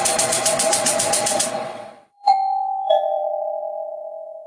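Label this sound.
gas stove igniter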